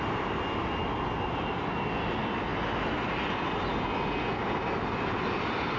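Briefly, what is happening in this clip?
Airliner engines, a broad rushing noise that grows steadily louder throughout.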